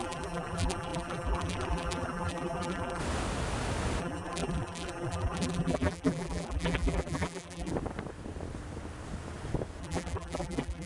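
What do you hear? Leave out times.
Wind buffeting the microphone over the wash of choppy sea water, a steady rushing noise with a heavy low rumble.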